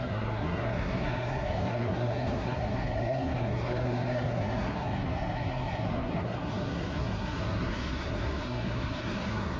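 Ducati Panigale V4 R racing superbike's V4 engine at full throttle, heard onboard: the pitch climbs through the gears with quick upshifts about one and a half and three seconds in, then drops away near the end as the throttle closes for a corner.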